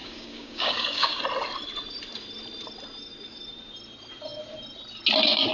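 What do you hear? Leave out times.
Pond water splashing and trickling as someone wades in it and works with their hands.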